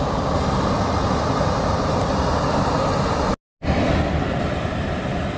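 Steady outdoor background noise, a low rumbling hiss with no distinct events. It cuts out completely for a moment just under three and a half seconds in, then returns.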